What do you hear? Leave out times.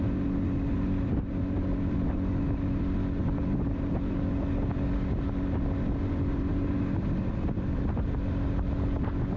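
1976 Yamaha RD400's two-stroke parallel-twin engine running as the motorcycle is ridden, with wind rushing past.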